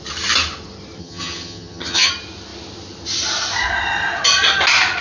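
Wooden spatula knocking and scraping against a metal kadai of water and drumstick leaves, a few sharp strikes in the first half. About three seconds in comes a long, drawn-out animal call lasting about two seconds.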